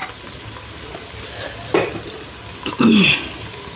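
Sliced onions sizzling as they begin to fry in soybean oil in a stainless-steel pot, a steady hiss. Two short louder sounds come about two and three seconds in, the second the louder, as the onions are stirred.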